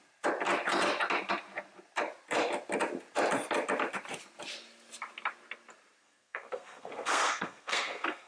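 Plastic interior trim panel and hand tools being worked while the panel's screw is removed and its clip pried with a plastic trim tool: irregular clicks, knocks and plastic rattles, with two louder sharp clicks near the end.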